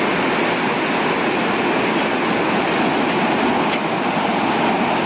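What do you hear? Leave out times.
Loud, steady rush of a swollen, muddy river pouring through rapids and over boulders.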